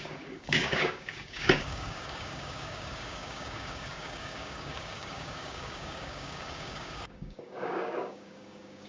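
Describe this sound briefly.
A wooden spatula scrapes and knocks in a frying pan of chopped fruit and vegetables.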